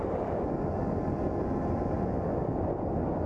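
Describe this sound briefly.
Motorcycle riding at speed: heavy wind noise on the microphone with the engine's note underneath, its pitch shifting now and then as the throttle changes.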